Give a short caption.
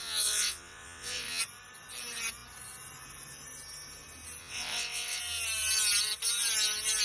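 Electric nail drill with a small bit grinding at the cuticle area of a hard-gel nail. It gives a high motor whine whose pitch wavers up and down as the bit is pressed on and eased off, in stretches with short lulls between them.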